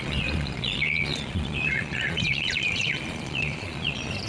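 Outdoor background of birds chirping and twittering, many short calls overlapping, over a faint low rumble.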